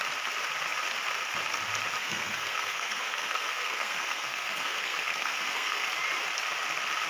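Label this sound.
rain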